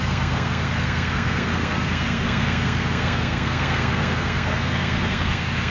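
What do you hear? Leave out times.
Four-wheel drive's engine running steadily on the move.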